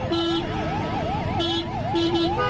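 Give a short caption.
Emergency vehicle siren sounding a fast yelp, rapid rising sweeps repeating over and over, over the noise of stalled road traffic.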